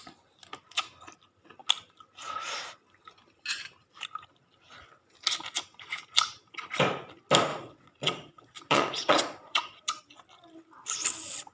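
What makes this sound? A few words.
chewing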